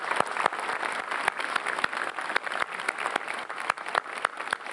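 Large audience applauding: many hands clapping in a steady, dense patter.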